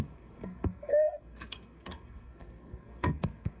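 Handling noise of a phone held close: a few sharp taps and knocks of a hand and long fingernail against it, two near the start and two close together near the end. There is a brief vocal sound about a second in.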